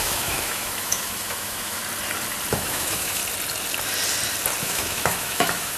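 Mushrooms sizzling steadily in a frying pan as they are stirred with a wooden spoon. The spoon knocks lightly against the pan a few times in the second half.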